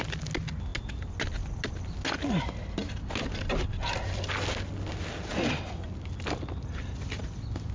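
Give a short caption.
A pointed digging stick jabbed again and again into hard, stony dirt, breaking it up.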